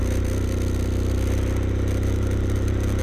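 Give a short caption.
BMW F800ST's 798 cc parallel-twin engine through a Blue Flame twin-port exhaust with both baffles in, running at low revs while the bike moves slowly through traffic.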